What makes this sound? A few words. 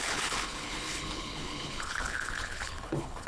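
camp stove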